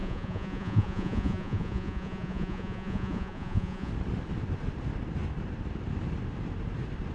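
Steady wind rush over the microphone of a rider on a moving Vespa scooter, with the scooter's running and road noise underneath.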